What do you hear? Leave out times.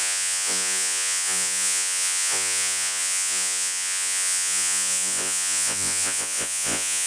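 Smash burger patties sizzling on a hot steel propane griddle, a steady frying hiss.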